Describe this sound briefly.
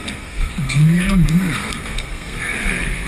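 Footsteps and camera-jostling thumps of climbers on stairwell steps, with scattered knocks and clicks.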